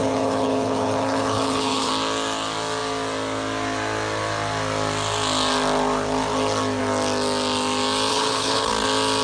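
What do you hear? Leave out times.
Car engine held at high revs through a long burnout, its pitch rising and dipping a few times as the throttle is worked, with a hiss from the spinning, smoking tyres over it.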